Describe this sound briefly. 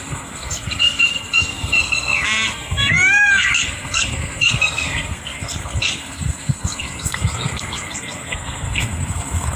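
Wild birds calling around open water, in scattered short chirps and calls.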